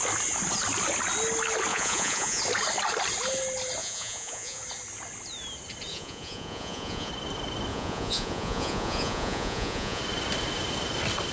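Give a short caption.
Wet forest ambience.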